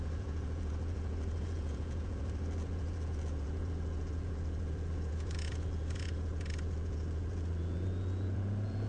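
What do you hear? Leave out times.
Cessna 180's 520 engine and three-bladed propeller running at low power.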